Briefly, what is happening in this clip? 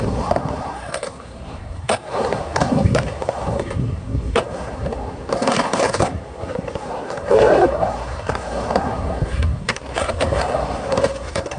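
Skateboard carving a concrete pool: a continuous rumble of wheels rolling over concrete, broken by many sharp clacks and grinding scrapes as the trucks hit and slide along the pool coping.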